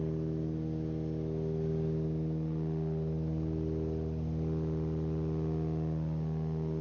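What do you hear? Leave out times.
Light propeller plane's engine and propeller droning steadily in flight, heard inside the cabin.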